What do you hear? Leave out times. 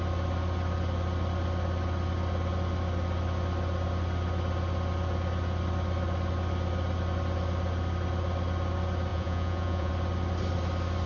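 Beko WTK104121W washing machine spinning its drum in the first intermediate spin of an eco 60°C wash: a steady motor and drum hum.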